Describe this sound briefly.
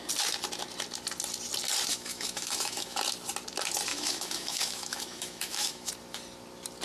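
Foil wrapper of a Panini Prestige football card pack being torn open and crinkled in the hands.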